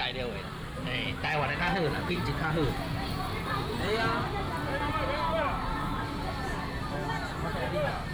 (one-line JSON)
{"title": "Datong St., Shalu Dist., Taichung City - Very noisy market", "date": "2017-01-19 09:58:00", "description": "Traditional markets, Very noisy market, Street vendors selling voice, A lot of motorcycle sounds", "latitude": "24.24", "longitude": "120.56", "altitude": "15", "timezone": "GMT+1"}